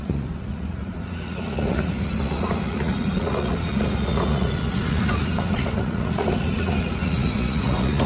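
Soapstone stick scratching along the edge of a steel framing square onto wooden boards, in repeated short strokes, over a steady low rumble.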